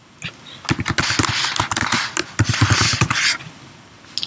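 Typing on a computer keyboard: a quick run of key clicks lasting about two and a half seconds as a short command is typed, then a few more clicks near the end.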